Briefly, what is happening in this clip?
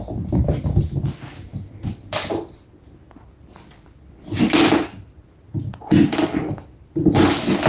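Small puppy making its own noises in several short bursts as it plays.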